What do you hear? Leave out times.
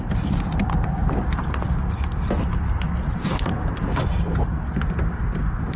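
Hands handling a car's wiring harness: scattered light clicks and rustles of wire looms and plastic connectors, over a low steady hum.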